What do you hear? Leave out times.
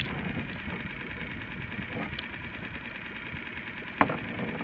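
Several sharp knocks and clicks on a small fibreglass boat as fishing line and gear are handled at the gunwale.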